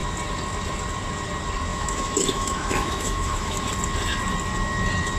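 Knife slicing along a python's belly skin, with a few short cutting sounds about two and a half seconds in and again near the end, over a steady low hum and a faint high whine.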